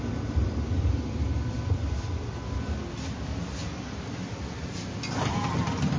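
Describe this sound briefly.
B2-class tram running along street track, heard from inside the car.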